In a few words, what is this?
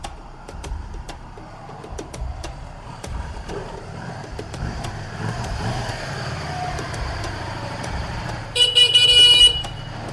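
motorcycle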